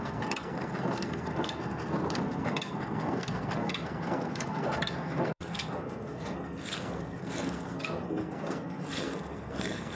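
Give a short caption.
Belt-driven oil expeller running steadily, pressing oilseed and discharging broken oil cake, with a dense clatter of knocks over the drive's mechanical hum.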